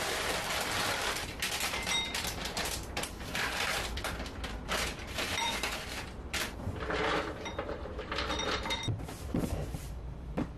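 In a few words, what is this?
dishes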